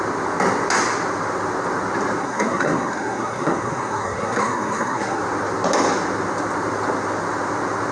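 Irregular sharp metallic clicks and knocks, hand tools and bolt hardware against an aluminum jon boat's transom during a jack plate installation, over a steady background noise.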